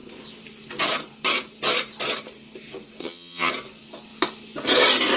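A utensil stirring and scraping thick, flour-thickened chicken broth (coxinha dough) in a pan, in several separate scraping strokes about half a second apart, with a longer scrape near the end.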